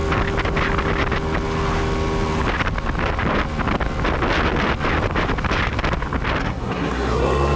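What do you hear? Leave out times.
Lambretta GP125 scooter's single-cylinder two-stroke engine running under way, with wind on the microphone.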